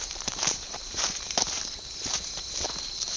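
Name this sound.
footsteps, crickets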